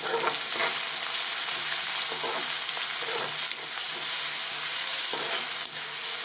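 Chopped onion, green chillies and curry leaves sizzling in hot oil in a metal kadai, frying toward light brown. A steel spoon stirs them, scraping and knocking against the pan several times.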